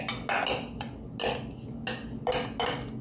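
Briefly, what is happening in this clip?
Metal spoon scraping and knocking against the inside of a plastic food-processor bowl, clearing out blended chili paste.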